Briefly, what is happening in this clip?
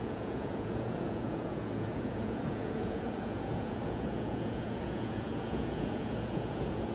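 E231 series 500 electric commuter train pulling out of a station, with its motor whine rising in pitch as it gathers speed.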